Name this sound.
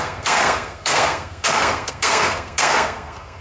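knocking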